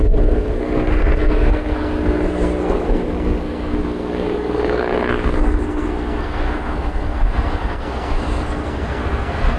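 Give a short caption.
Britten-Norman BN-2 Islander's twin propeller engines being run up to full power for takeoff.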